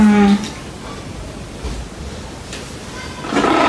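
A girl's voice trailing off on a drawn-out final syllable, then near silence in a small room, with talking starting again near the end.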